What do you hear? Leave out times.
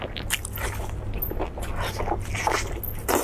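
Close-miked biting and chewing of lamb sausage in its intestine casing: a dense run of short wet clicks and snaps, over a steady low hum.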